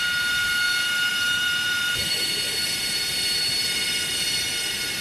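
AV-8B Harrier II's Rolls-Royce Pegasus turbofan running at taxi power, a steady high-pitched jet whine made of several steady tones. A bit under halfway through, the mix of tones shifts suddenly.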